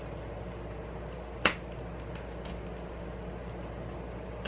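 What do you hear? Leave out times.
Scattered small clicks and taps of a thin pry tool worked under the edge of an iPad Pro's glass screen to separate it from the frame, over a steady low hum.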